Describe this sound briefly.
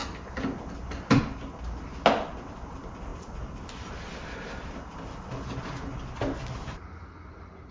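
Handling noise from work in a car's engine bay: a few scattered short knocks and clicks.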